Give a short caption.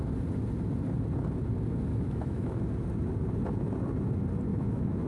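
Steady low rumble of a car driving on a wet highway, heard from inside the cabin: engine and tyre noise on the rain-soaked road.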